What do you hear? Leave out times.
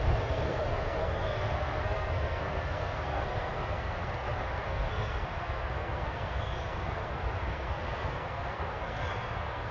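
Steady low rumble with a broad hiss of outdoor background noise, fluttering at the bottom end.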